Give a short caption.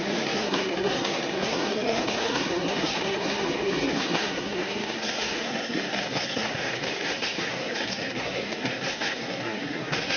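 Freight train of bogie tank wagons rolling past, its wheels clattering steadily over rail joints and points.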